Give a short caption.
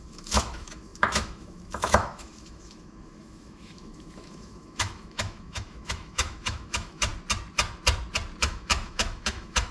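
Chef's knife chopping green peppers and parsley on a wooden cutting board, each stroke a sharp knock of the blade on the wood.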